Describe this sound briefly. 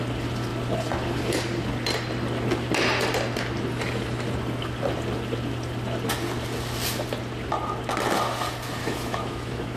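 A plastic rice storage bin being handled: its lid and clear plastic measuring-cup insert knock and scrape, and dry rice grains shift and rustle, in a string of short irregular clatters.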